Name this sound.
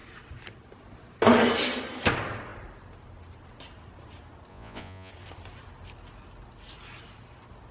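metal shear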